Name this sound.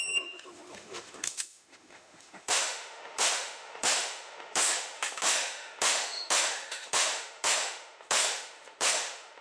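pistol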